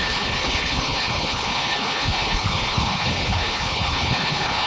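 Philips hair dryer blowing steadily while drying hair: an even rushing hiss with a faint steady whine.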